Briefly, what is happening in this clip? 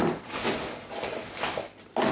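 Ceramic bio-media rings being thrown by hand into a Bakki shower tray, clattering and clinking against each other and the tray in irregular knocks.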